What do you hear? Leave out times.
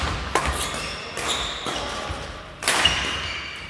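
Badminton rally: several sharp strikes of rackets on the shuttlecock.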